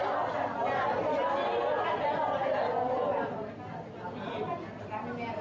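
Indistinct chatter of many people talking at once, overlapping voices in a room, easing a little about three and a half seconds in.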